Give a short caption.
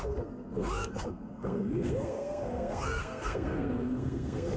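FPV freestyle quadcopter's brushless motors whining, the pitch swooping up and down again and again as the throttle is worked through the flips and yaw spin.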